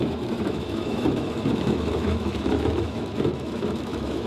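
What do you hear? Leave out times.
Homemade cement mixer running under a treadmill motor: the 55-gallon plastic drum turning on its chain and belt drive, giving a steady mechanical clatter and rattle with a faint steady whine.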